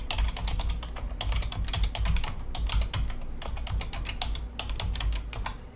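Typing on a computer keyboard: a quick, uneven run of key clicks as a command is typed, stopping about five seconds in.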